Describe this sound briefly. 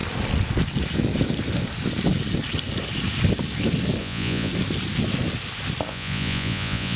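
Chicken pieces and chopped tomatoes sizzling in hot oil in a cast-iron kazan, stirred and scraped with a metal ladle.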